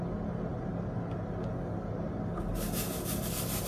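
A steady low hum. About three seconds in, a dry, rattling rustle begins: resin diamond-painting drills shifting in a plastic drill tray as it is handled.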